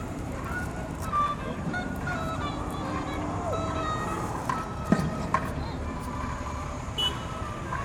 Soundscapes > Urban
Street sounds in downtown Chicago, including a drummer playing buckets, a saxophonist, cars, street noise.